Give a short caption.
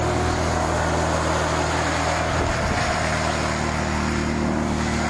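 Rescue hovercraft running steadily: its engine and large rear ducted propeller fan drive the craft off the sand and across the icy lake.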